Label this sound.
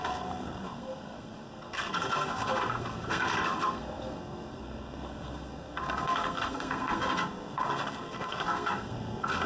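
pencil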